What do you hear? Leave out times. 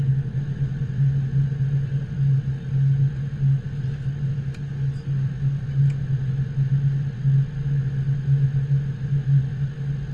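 Steady flight-deck noise of a Boeing 777-200 taxiing slowly to the gate with its engines at idle: a low, even drone with a faint high whine above it.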